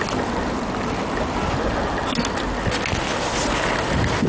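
Steady low background hiss with a few handling clicks: one sharp click about two seconds in, a couple of fainter ticks just after, and a soft knock near the end.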